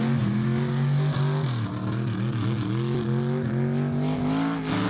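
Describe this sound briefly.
Mud-bog trucks' engines revving hard at high rpm as they drive through dirt and mud, the pitch sagging and climbing with the throttle.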